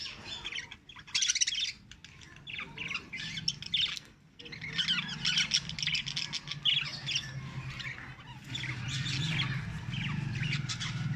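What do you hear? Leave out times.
Budgerigars chattering: a dense, continuous run of quick chirps and squawks.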